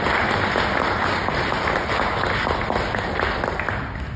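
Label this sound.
audience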